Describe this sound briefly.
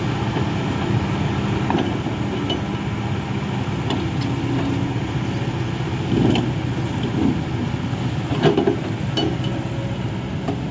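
Kobelco SK220 excavator's diesel engine running steadily while the machine moves.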